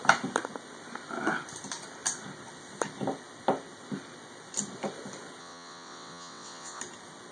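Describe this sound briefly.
Scattered light clicks and taps of small metal parts and an Allen key being handled on a Piranha GTi paintball marker while lining up parts for screws.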